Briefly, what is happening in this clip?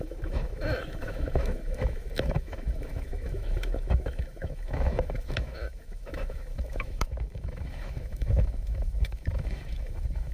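Water sloshing and gurgling, heard muffled from underwater, with a constant low rumble, irregular surges and a few sharp clicks.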